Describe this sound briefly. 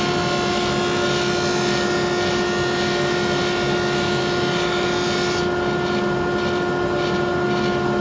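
Grizzly G0458Z 18-inch open-end drum sander running with a steady hum while a board rides through on the conveyor.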